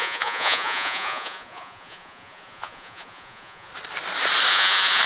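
Rustling, crinkling handling noise: a short stretch at the start and a louder one in the last second and a half, with a few sharp clicks.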